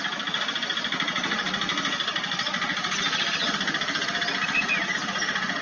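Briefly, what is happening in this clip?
Outdoor ambience: a steady, dense insect chorus, with a few short bird chirps scattered through it.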